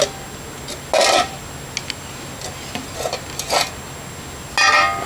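Enamel tin plates and metal camping pans being handled and set down: a loud clank with short metallic ringing about a second in and another near the end, with lighter clinks between.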